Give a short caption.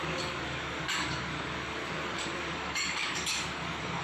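A large lathe runs with a flywheel spinning in its chuck.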